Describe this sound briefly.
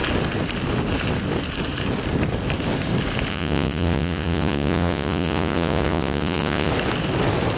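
Steady wind noise buffeting the microphone over the low rumble of a moving vehicle.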